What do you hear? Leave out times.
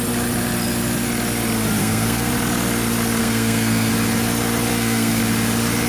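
Wood-Mizer LT35 band sawmill running steadily.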